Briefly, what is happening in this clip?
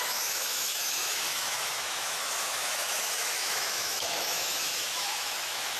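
RC cars racing on a dirt oval: a steady hiss of motors and tyres on dirt that swells and fades as the cars pass.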